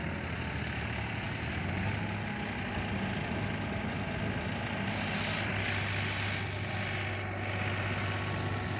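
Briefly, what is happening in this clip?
Tractor diesel engines running steadily as a cage-wheeled tractor tows a mud-stuck tractor out on a chain.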